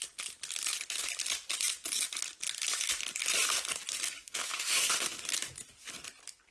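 Foil wrapper of a Spectra football trading-card pack crinkling and tearing as it is pulled open by hand. It is a dense run of crackles that dies away about six seconds in.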